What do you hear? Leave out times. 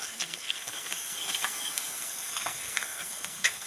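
Stones and sand worked by sand miners.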